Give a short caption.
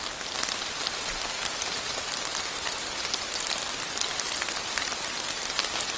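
Steady rain falling, a dense, even hiss with fine pattering drops.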